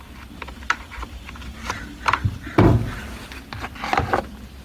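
Plastic clicks and knocks as the top cover of a Stihl MS390 chainsaw is set back over the air filter and pressed into place by hand, with one sharper knock near the middle.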